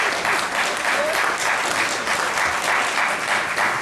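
Congregation applauding, the claps falling into a steady rhythm of about three to four a second.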